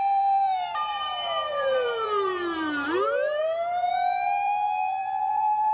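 Fire engine sirens wailing as the trucks pass, several overlapping. The main tone holds steady, falls in pitch over about two seconds, then rises again and levels off.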